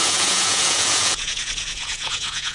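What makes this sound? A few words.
coffee grinder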